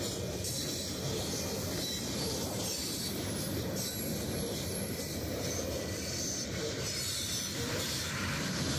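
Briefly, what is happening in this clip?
Union Pacific coal train's hopper cars rolling past on the rails, a steady loud rumble of wheels on track.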